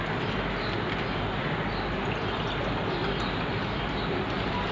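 Steady, even background noise with no distinct events: room tone.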